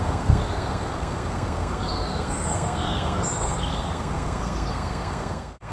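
Several short, high bird chirps over a steady low outdoor rumble. The sound cuts off abruptly near the end.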